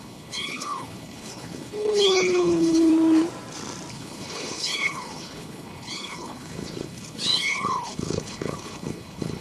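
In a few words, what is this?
cat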